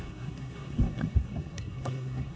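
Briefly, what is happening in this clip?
Van engine running at idle, heard from inside the cabin, a steady low hum.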